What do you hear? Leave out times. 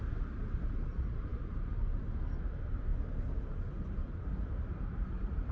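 City road traffic.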